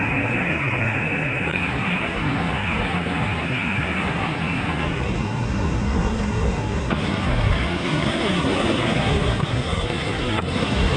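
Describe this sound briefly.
Whitewater rapids of a boulder-strewn mountain creek rushing, loud and steady and close to the microphone, the tone of the rush shifting abruptly a few times.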